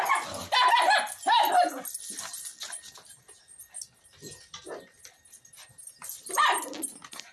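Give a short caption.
Dog barking.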